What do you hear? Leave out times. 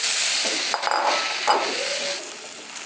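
Vegetables tipped into hot oil and fried spices in a non-stick wok.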